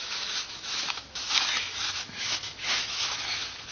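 Black plastic bag rustling irregularly as it is handled and opened by hand.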